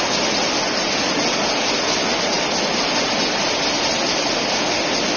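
Square gyratory sand screen running, with sand streaming out of its six discharge spouts onto a pile: a steady rushing hiss with no distinct rhythm.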